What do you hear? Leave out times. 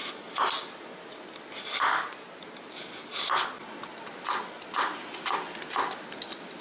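Chef's knife cutting vegetables on a wooden cutting board.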